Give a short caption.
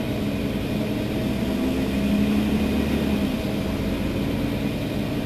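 Mercedes-Benz Citaro facelift city bus idling at a standstill.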